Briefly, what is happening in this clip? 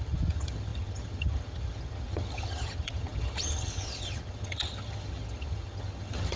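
Fishing gear being handled in a plastic kayak.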